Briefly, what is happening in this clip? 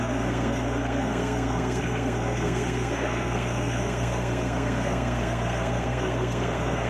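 Kubota U-40 mini excavator's diesel engine running steadily under load, with its hydraulic Kusakarugon brush-cutter head spinning as it shreds tangled vines and brush. The engine note shifts slightly a few times.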